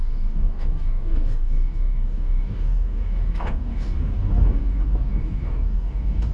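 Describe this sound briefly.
Inside an Iveco Crossway city bus on the move: a steady low engine rumble and road noise, with scattered knocks and rattles from the body.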